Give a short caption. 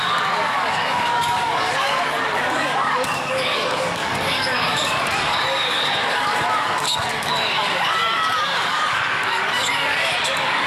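Volleyballs being hit and bouncing in a large, echoing sports hall full of courts, over a steady din of many overlapping voices.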